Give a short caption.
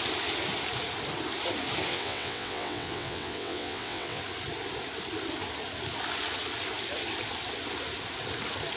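Fast-flowing river water rushing steadily over rapids.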